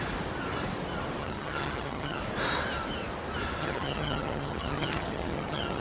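Outdoor island ambience: many short, high, falling bird calls over a steady hiss, with a soft breath about two and a half seconds in and a brief low thump about four and a half seconds in.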